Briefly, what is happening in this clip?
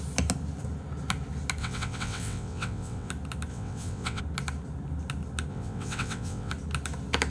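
Computer keyboard typing: scattered keystrokes.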